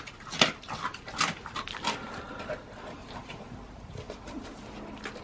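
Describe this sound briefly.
A Volga Wolfhound eating.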